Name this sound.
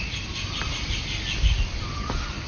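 bird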